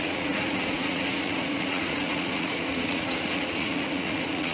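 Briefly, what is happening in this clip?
Wood-pellet handling machinery running steadily.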